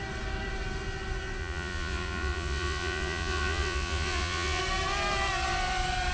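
DJI Mavic Mini quadcopter flying overhead, its propellers giving a steady high whine made of several tones that waver in pitch as it manoeuvres.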